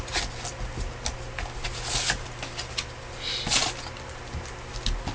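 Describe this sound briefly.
Scattered soft rustles, taps and clicks of hands handling a cardboard trading-card box and a stack of baseball cards.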